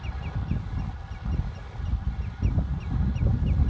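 A bird calling in a rapid series of short, high, falling notes, about four a second, stopping near the end. Underneath is a steady low rumble of wind on the microphone from riding a bicycle.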